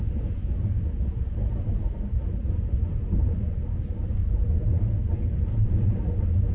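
Steady low rumble of a moving train.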